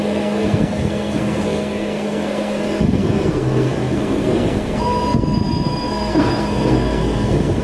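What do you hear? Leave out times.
KONE traction elevator's sliding doors closing.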